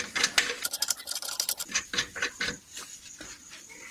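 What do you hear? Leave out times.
Hands and tools working on the car's front suspension parts: a busy run of scraping, rubbing and sharp clicks and ticks.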